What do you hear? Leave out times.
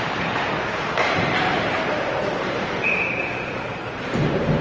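Ice hockey play echoing in an arena: a few sharp stick-and-puck knocks.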